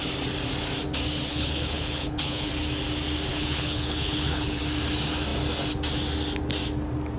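Gravity-feed paint spray gun hissing steadily as compressed air atomises paint, breaking off for an instant a few times. A steady low hum runs underneath.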